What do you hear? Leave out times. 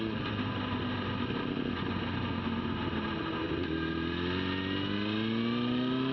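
Sport motorcycle engine at racing speed, heard from the bike itself, with wind rush.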